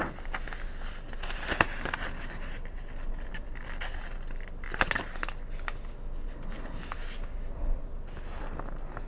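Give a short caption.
Paper rustling and crinkling as sheets of printed paper and an envelope are handled, folded and pressed flat by hand, in irregular soft swishes and rubs.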